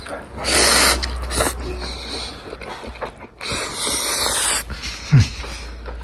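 A person eating close to the microphone: two long breathy sounds, the second about a second long, then a short dull thump about five seconds in, over a low steady hum.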